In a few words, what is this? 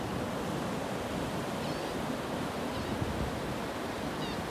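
ocean waves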